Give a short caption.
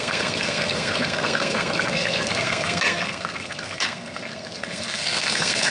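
Fish frying in hot oil in a stainless steel pan, sizzling and crackling.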